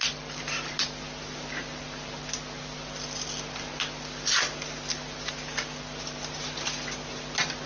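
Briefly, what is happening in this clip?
A few faint, sharp clicks and taps from small tools being handled, spaced irregularly, over a steady low hum.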